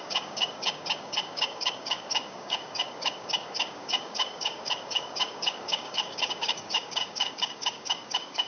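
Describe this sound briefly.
Squirrel barking.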